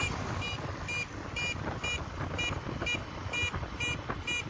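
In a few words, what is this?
horn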